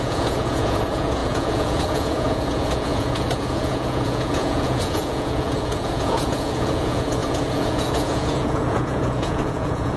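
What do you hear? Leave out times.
Small ride-on park train running along its track, heard from aboard: a steady rumble and rattle with a clickety-clack of wheels over rail joints.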